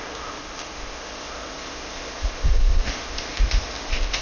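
Scattered clicks of a computer mouse and keyboard, a handful spread over the seconds, over a low rumble.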